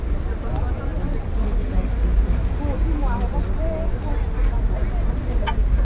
Brussels, Place Van Meenen, Brocante - Flea Market.
Saint-Gilles, Belgium, 22 May 2011, 10:11